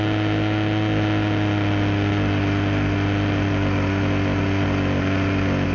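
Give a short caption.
DLE 20 single-cylinder two-stroke petrol engine of a radio-controlled aerobatic plane turning a 16x8 propeller, heard close up from a camera bolted under the fuselage.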